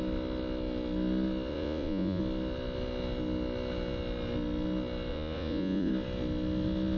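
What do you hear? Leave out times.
Small motorcycle engine running at held throttle through a long wheelie, its pitch wavering slightly, with a low rumble of wind and road noise.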